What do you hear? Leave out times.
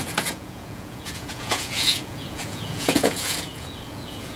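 Piano hinge and door panel being handled during a test fit: irregular metallic clinks, taps and light scrapes.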